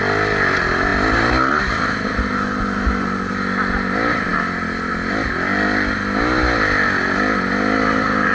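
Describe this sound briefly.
Dirt bike engine running under way, its pitch rising and falling as the throttle is worked over rough trail. A short, loud burst of noise cuts in late on.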